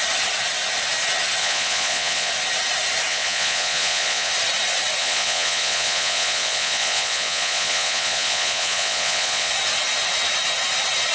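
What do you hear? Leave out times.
Handheld hair dryer running steadily: a continuous blowing rush with a thin, steady high motor whine.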